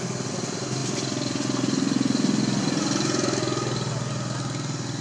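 A motor vehicle's engine running past, growing louder about two seconds in and then slowly fading.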